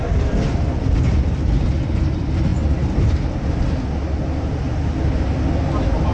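Steady low rumble of a double-decker bus on the move, heard from inside on the upper deck: engine and road noise carried through the body of the bus.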